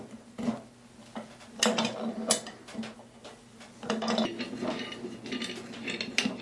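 Metal clicks and clinks of tongue-and-groove pliers gripping and turning the brass shank fitting at the end of a Kinetic Water Ram's stainless-steel air cylinder, loosening it to take it off. A run of separate sharp clicks, the loudest about two seconds in.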